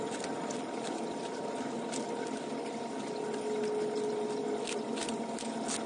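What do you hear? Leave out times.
Sulcata tortoise biting and tearing romaine lettuce: quick, irregular crisp clicks and crunches over a steady faint hum.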